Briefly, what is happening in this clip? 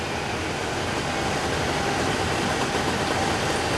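Power saw cutting into a burned car's metal body.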